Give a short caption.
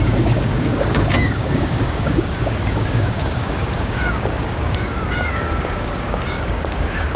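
Waterfront ambience.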